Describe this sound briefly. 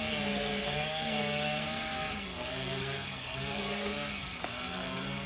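A motor engine running with a steady pitched drone.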